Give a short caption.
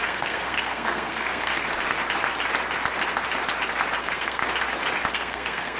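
Audience applauding: sustained, steady hand clapping from a roomful of people.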